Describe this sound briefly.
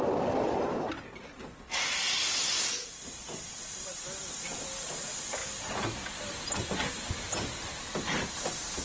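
Narrow-gauge train running, a steady rumble of wheels on rail heard from beside the carriages.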